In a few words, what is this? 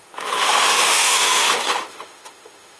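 knitting machine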